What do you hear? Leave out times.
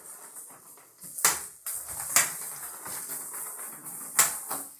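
Small toy balls knocking and bouncing on a hardwood floor, a series of sharp clacks at uneven intervals, mixed with the thumps of a crawling toddler's hands and knees.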